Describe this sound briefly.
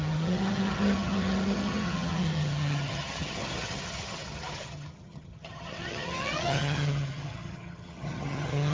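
Suzuki Jimny's engine revving hard in bursts as it crawls through a muddy off-road course, its pitch swelling and falling several times.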